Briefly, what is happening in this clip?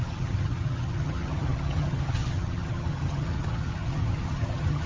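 Small motorboat engine running at a steady low hum, with water and wind noise around it.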